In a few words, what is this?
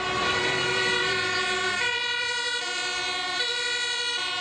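siren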